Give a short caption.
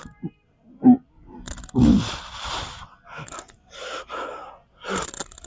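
A man breathing hard.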